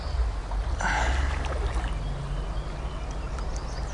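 Creek water sloshing and splashing around the legs of someone wading through the shallows, with a louder splash about a second in and another near the end, over a steady low rumble.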